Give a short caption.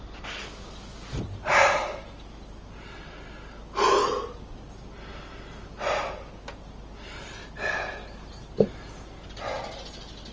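A man breathing heavily, catching his breath after hard work.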